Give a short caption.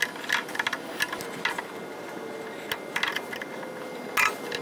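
Scattered light clicks and taps of small metal nuts being fitted by hand onto studs to fasten a wire guide strap in an inverter's terminal compartment.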